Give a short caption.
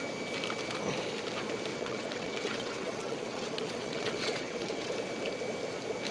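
Steady bubbling and running water of aquarium tanks' filters and air pumps, with a faint steady high whine and a few light clicks.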